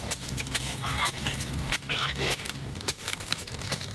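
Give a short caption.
Dry leaves and twigs crackling and rustling in a rapid, uneven run of small snaps, as of someone moving through dry forest undergrowth.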